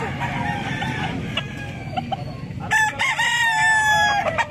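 A gamecock rooster crows once, about three seconds in, with one long held call lasting about a second and a half, over the busy background of the penned birds.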